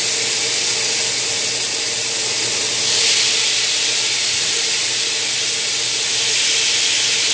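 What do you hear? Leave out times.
Marinated steak strips sizzling on a hot ridged cast iron grill griddle.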